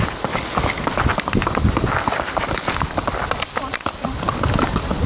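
Hooves of a gaited horse on an asphalt road: a quick run of sharp clip-clop footfalls.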